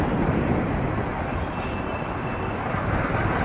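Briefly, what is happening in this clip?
Wind buffeting the microphone of a helmet-mounted action camera on a moving motorcycle: a loud, rough rush, with the bike's engine and road noise underneath.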